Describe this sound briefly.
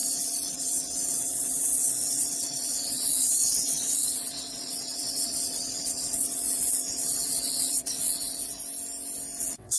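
Compressed-air suction-feed spray gun hissing as it sprays paint, the hiss swelling and easing as the trigger is worked, over a steady low hum.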